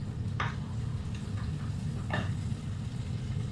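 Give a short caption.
Chopped onions sizzling in a pot as a wooden spoon stirs them.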